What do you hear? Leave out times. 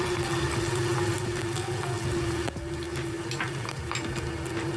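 Battered chicken pieces deep-frying in hot oil in a stainless steel pot: a steady sizzle over a low hum, with a few sharp clicks of a metal spoon against the pot.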